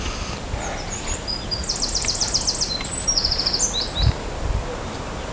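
A small songbird singing fast, high trills about one and a half seconds in, with a few short chirps around them, over a steady low rumble of wind and handling noise, and a brief low thump near the end.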